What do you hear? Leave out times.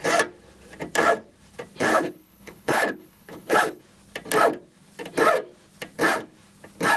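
Hand file rasping across the steel teeth of a Japanese ryoba pull saw in short, even strokes, one after another in a steady rhythm, as the teeth are resharpened one by one.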